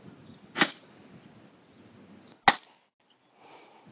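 Pistol crossbow firing: the string's sharp snap as it looses a sand-weighted bolt trailing fishing line from a spinning reel. A second, louder and shorter snap follows about two seconds later.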